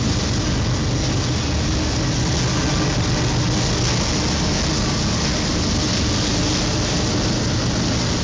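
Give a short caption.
Norfolk Southern mixed freight train passing: the steady clatter and rumble of freight cars on the rails.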